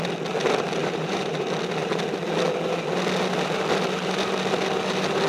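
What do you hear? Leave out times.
Race car engine heard from inside the cockpit at racing speed.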